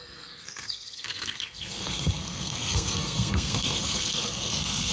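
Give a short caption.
Walnuts being ground in a hand-cranked metal meat grinder.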